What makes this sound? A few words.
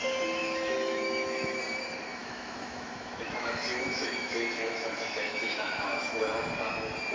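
train wheels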